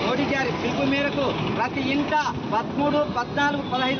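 People's voices speaking over the steady noise of street traffic.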